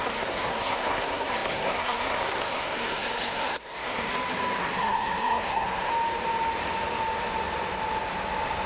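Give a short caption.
PESA Elf electric multiple unit passing at speed, with wheels running on the rails in a dense, rising rush.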